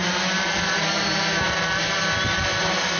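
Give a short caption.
JAF hexacopter's six brushless motors spinning 11x5-inch propellers, hovering in place under GPS position hold. A steady drone made of several close tones that waver slightly against each other as the motor speeds shift.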